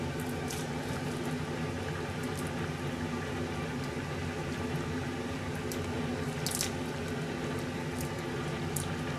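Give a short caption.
Steady kitchen hum with the low bubbling of a pot of fish simmering on the stove, and a few faint light clicks as garlic cloves are peeled by hand.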